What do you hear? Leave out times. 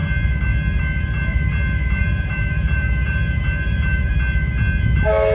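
Level crossing bells ringing steadily with the boom gates down.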